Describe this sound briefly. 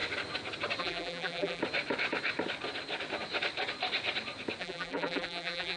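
Paintbrush scrubbing and dabbing on canvas.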